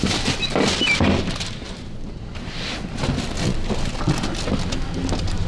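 A person rolling over on a padded treatment table: two thumps about half a second in with a few short squeaks, then softer shuffling and light knocks.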